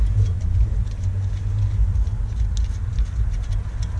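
A steady low rumble, with faint light ticks and taps as a bolt is started by hand into the thermostat housing.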